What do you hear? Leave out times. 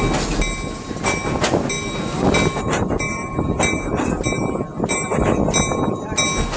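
Passenger train running along the track, heard from an open-sided car: a steady rumble of the cars with wheels clicking irregularly over the rail joints.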